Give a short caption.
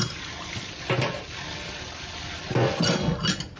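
Dishes being washed by hand in a stainless-steel sink: ceramic bowls and plates clinking and knocking against each other at irregular moments, with water noise.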